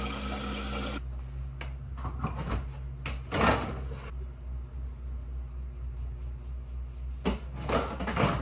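Handling sounds of a calf's feeding bottle being filled and handled: a few short rustles and knocks, the strongest about three and a half seconds in and a cluster near the end, over a steady low hum. It opens with a short steady sound that cuts off sharply under one and a half seconds in.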